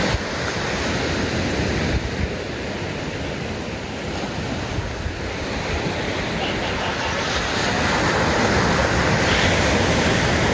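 Small ocean waves breaking and washing up a sandy beach, with wind buffeting the microphone. The surf grows louder near the end as a larger wave breaks.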